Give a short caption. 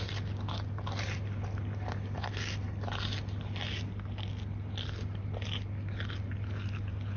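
Dog chewing and crunching a stuffed cigar pastry roll.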